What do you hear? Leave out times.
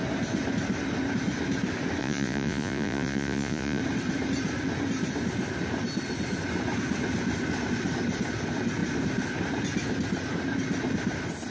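Freight train of steel gondola wagons rolling past close by: a steady rumble and clatter of steel wheels on the rails.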